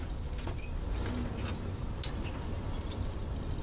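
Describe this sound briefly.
Truck engine running, heard from inside the cab as a steady low drone, with frequent clicks and rattles.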